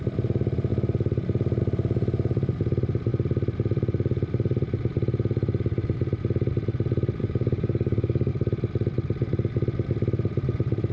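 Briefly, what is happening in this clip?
Several 90 cc pit bike engines racing.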